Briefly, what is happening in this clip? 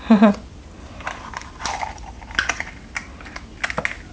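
Small clear plastic toy wrapper and toy can being handled: scattered light crinkles and clicks.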